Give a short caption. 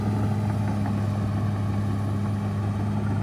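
Caterpillar D6R XL crawler bulldozer's diesel engine running loud and steady while the dozer pushes brush and soil with its blade.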